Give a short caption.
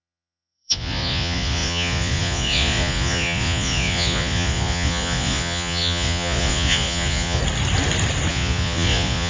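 Forest stream flowing steadily.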